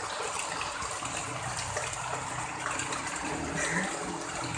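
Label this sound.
rain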